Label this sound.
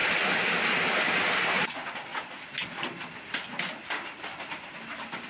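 rain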